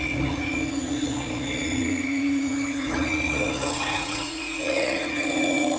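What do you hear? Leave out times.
Electric hand mixer running on high, a steady motor whine as its beaters whip cake batter in a glass bowl. The pitch sags a little a few times as the beaters drag through the batter.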